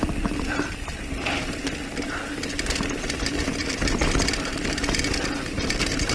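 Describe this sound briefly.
Diamondback Mission 1 mountain bike descending fast on a dirt singletrack: continuous wind rush and tyre noise, with frequent small rattles and knocks from the bike over bumps.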